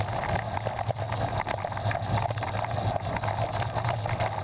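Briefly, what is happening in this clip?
A mountain bike ridden over a dusty dirt singletrack, heard through a bike-mounted action camera: steady wind and tyre noise with frequent small knocks and rattles as the bike jolts over the rough ground.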